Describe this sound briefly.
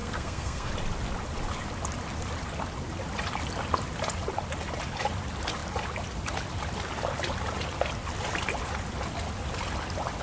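Choppy water lapping and splashing irregularly against a concrete ramp at the water's edge, over a steady low rumble of wind on the microphone.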